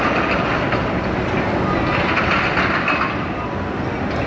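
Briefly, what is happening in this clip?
Demolition machinery: excavator engines running steadily, with bursts of rapid clattering hammering, typical of a hydraulic breaker on concrete, coming in four stretches.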